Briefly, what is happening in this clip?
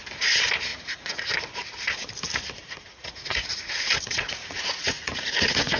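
Oracle cards and paper being handled: rustling and crinkling with scattered light clicks and taps.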